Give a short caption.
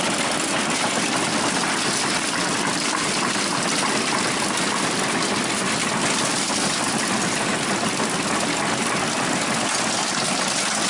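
IHC 28-inch wooden threshing machine running steadily off its flat drive belt, its belts, pulleys and works clattering and rattling together with the engine that drives the belt. It is the machine's first run in 59 years.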